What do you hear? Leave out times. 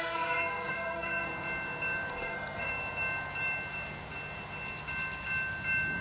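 A CN freight train's diesel locomotive horn sounds several times.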